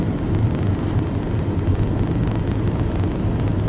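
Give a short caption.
A car driving at speed: a steady, low rumble of engine and road noise.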